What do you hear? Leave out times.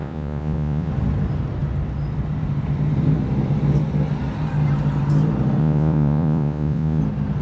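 Rally car engine running steadily at low revs, heard from inside the caged cabin while driving slowly in traffic, with voices over it at times.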